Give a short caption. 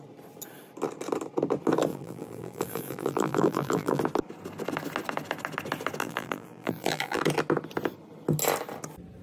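A hand screwdriver drives screws through a black plastic billiard-cue wall rack: runs of quick clicking and scraping as the screws turn, with a few sharp knocks of the rack and tools being handled.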